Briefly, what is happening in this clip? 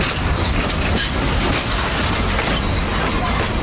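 NG15 class 2-foot gauge steam locomotive running with its train: a steady rumble with irregular clicks and knocks throughout.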